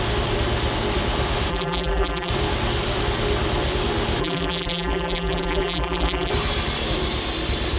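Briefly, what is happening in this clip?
Clapboard mill running: the circular saw cuts clapboards off a turning log over the steady drive engine, with a constant machine clatter.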